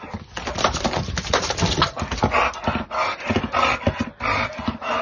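A dog panting and sniffing in quick short breaths as it noses at a snake, with scattered sharp clicks, the loudest about a second in.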